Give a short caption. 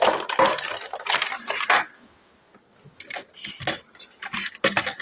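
A plastic toy train tender being put back together by hand, with a screwdriver driving its screws. The sound is irregular clicks, taps and clatters with short pauses between them.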